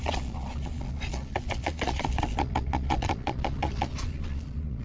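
A spoon stirring hot chocolate in a stainless steel camping mug: a quick run of light metal clinks, about six a second, from about a second in until about four seconds in.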